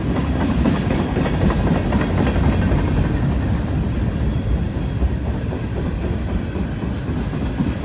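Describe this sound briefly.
Freight train's boxcars and tank cars rolling steadily past at close range, their steel wheels clicking over the rail joints.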